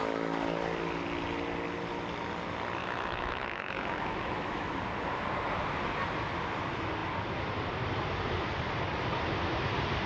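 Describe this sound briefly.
Boeing 737-800's CFM56 jet engines as the airliner lands.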